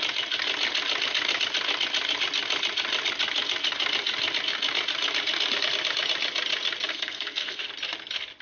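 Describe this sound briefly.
Domestic sewing machine running steadily, a fast even rattle of needle strokes as it stitches through layered fabric and buckram.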